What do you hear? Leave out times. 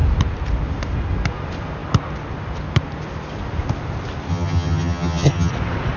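A football being kept up with the feet.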